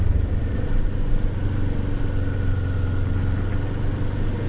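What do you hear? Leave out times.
Kawasaki Z400's parallel-twin engine running under way.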